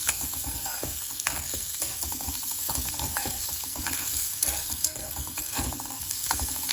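Chopped red amaranth stems and onion sizzling in hot oil in a kadhai, stirred with a spatula that scrapes and taps against the pan in irregular strokes. The stems are being partly cooked before the leaves are added.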